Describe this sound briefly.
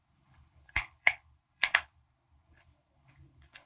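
Rocker switches on a plastic switchboard being flicked.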